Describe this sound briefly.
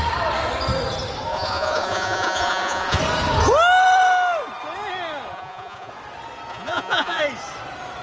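Volleyball rallies in a large gymnasium: the ball being bounced and struck, sneakers squeaking on the hardwood court, and players' and spectators' voices echoing in the hall.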